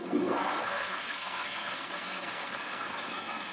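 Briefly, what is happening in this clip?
Commercial toilet on a chrome flushometer valve flushing.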